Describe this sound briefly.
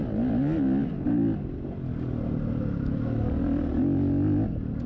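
Dirt bike engine running hard off-road, its revs rising and falling constantly as it is ridden, with a few brief drops off the throttle.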